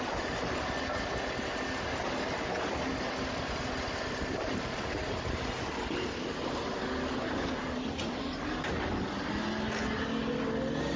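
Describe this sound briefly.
Recycling truck's engine running steadily.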